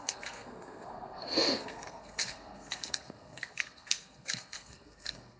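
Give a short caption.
Rubik's cube being turned quickly by hand, its layers clicking and rattling in irregular clusters of sharp snaps.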